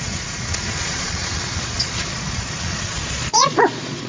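Handheld sparkler burning close by with a steady fizzing hiss. It cuts off abruptly near the end, and a voice gives two short loud cries.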